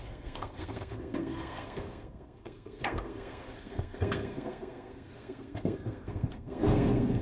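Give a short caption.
Built-in convection microwave oven being worked loose and slid out of its cabinet opening: scattered knocks and clunks.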